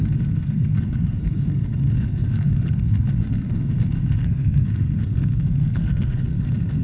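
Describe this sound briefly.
Boeing 777-300ER cabin noise in the climb after take-off: a steady low rumble of its GE90 engines and the rushing air around the fuselage, holding even throughout.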